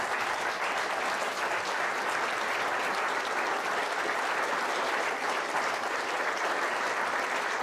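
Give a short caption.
Audience applauding steadily and at length in a standing ovation.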